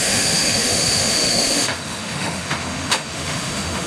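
F-35 fighter's jet engine running as it taxis: a steady hiss with a faint high whine. It cuts off abruptly about one and a half seconds in, leaving a quieter background with a few sharp clicks.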